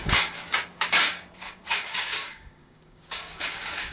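Metal clinking and clattering on stainless steel as a knife is taken out of a steel tray: a quick run of sharp clinks over the first two seconds, a short pause, then a few more near the end.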